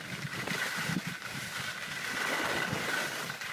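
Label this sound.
skis on snow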